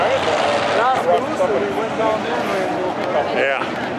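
Field of dirt-track Modified race cars running slowly around the track under caution, their engines a steady background drone. People are talking over it throughout, with a short "yeah" near the end.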